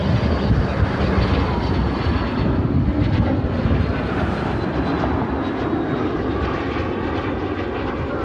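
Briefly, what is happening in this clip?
Engine of a small airplane flying past, a steady drone.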